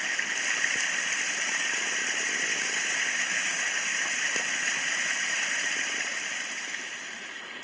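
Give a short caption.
Rain-swollen woodland waterfall splashing into a shallow pool: a steady rush of falling water.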